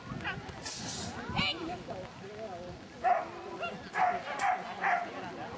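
A small dog barking while it runs a course of jumps, four short, loud barks in the last two and a half seconds.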